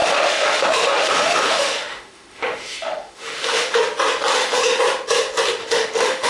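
Metal wire hand whisk beating eggs and sugar in an orange plastic mixing bowl: quick, rhythmic clicking and scraping of the wires against the bowl, with a short pause about two seconds in.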